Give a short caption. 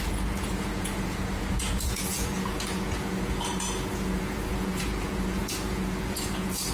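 Chopsticks tapping and scraping against a ceramic rice bowl while eating.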